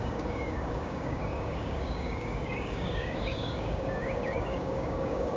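Small songbirds chirping and twittering in short quick notes from about a second in until near the end, over steady background noise with a faint hum.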